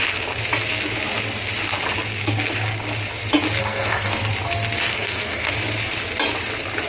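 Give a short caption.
Diced carrots being stirred and tossed with a spatula in a stainless steel pan, the spatula scraping and clicking irregularly against the pan over a light sizzle of the hot oil tempering. A steady low hum runs underneath.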